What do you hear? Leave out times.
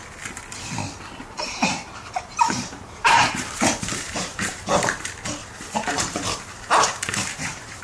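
A blue Staffordshire bull terrier playing with a tough dog ball: the dog's breathy play noises mixed with a run of sharp knocks as it mouths and shoves the ball.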